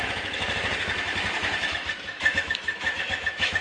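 Honda Blade's 110 cc single-cylinder four-stroke engine idling roughly, with a fast metallic ticking coming in about two seconds in. The engine sounds dry, which the mechanic puts down to it running with almost no oil.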